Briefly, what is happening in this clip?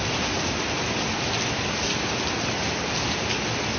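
Steady rain falling, an even hiss throughout, with a few sharp ticks of heavier drops standing out.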